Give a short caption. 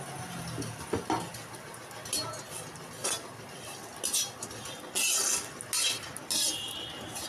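Metal spatula stirring and scraping grated dried coconut in a metal kadhai as it dry-roasts.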